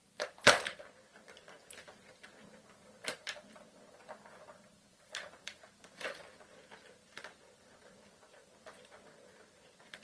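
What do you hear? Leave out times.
Plastic balls clicking and rattling around the tracks of a three-tier plastic ball-track cat toy as a kitten bats at them: irregular clicks and knocks.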